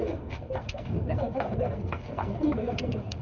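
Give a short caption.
Short scrapes and ticks of a steel blade cutting into wet cement plaster, under background voices and cooing.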